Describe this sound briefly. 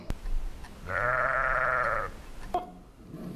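A pug barking in short bursts.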